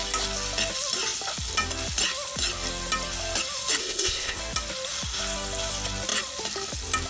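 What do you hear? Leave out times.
Chopped pork fat sizzling in hot oil in a steel wok while a metal ladle stirs and scrapes it, clinking against the pan many times. The fat is being rendered to release its own oil.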